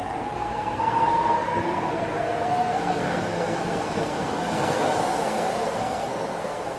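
BART train pulling out of an underground station platform, its motor whine rising in pitch as it accelerates. A rush of wheel and rail noise follows as the last cars pass, easing off near the end.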